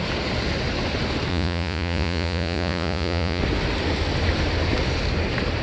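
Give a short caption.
Sea waves washing steadily against a granite breakwater, with wind noise on the microphone.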